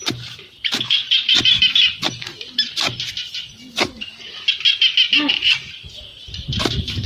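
A bird's rapid chattering call, two quick runs of high chirps, with a few sharp knocks as a bamboo tube is jabbed into the soil to dig a hole.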